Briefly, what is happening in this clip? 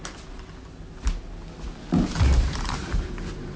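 Irregular light clicks and knocks.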